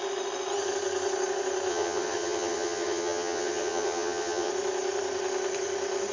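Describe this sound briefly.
KitchenAid stand mixer running with a steady motor hum, its flat beater working a thick cooked dough of flour, butter and water in a glass bowl.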